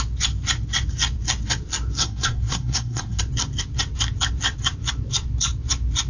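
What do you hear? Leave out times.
Scratching at a dry, flaky scalp between locs to lift dandruff, in short runs of rapid strokes.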